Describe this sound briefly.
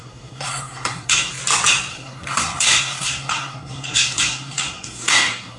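A run of clattering knocks and scrapes, like hard household objects being handled, over a steady low hum.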